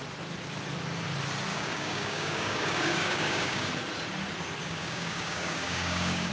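Road traffic passing by: a broad vehicle noise that swells about three seconds in and again near six seconds, with a low engine hum near the end.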